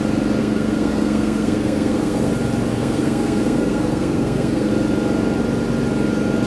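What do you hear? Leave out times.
A steady mechanical hum with a thin constant higher tone over it, unchanging throughout.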